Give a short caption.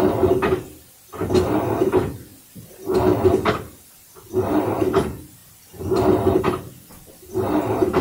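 Samsung front-loading washing machine in its wash cycle.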